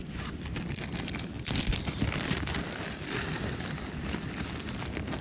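Plastic bags being handled, crinkling and rustling, with a louder sharp crackle about one and a half seconds in.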